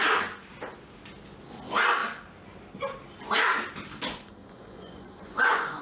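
A Pomeranian barking at a husky: about five sharp, high barks, spaced a second or two apart, with a few fainter yaps between.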